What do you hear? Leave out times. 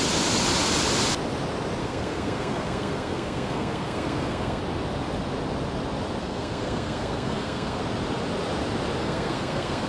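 Ocean surf breaking and washing over a rocky shore: a steady rushing noise with no let-up, its energy mostly low in pitch.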